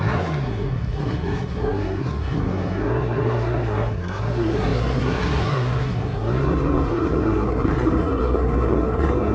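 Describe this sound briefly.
Dirt bike engine running hard at a steady throttle.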